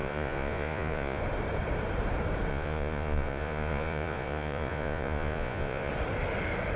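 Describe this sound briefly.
Heavy rail-mounted ore-handling machinery running, a stacker-reclaimer and its conveyors: a steady mechanical rumble and clatter, with a few sharper knocks now and then.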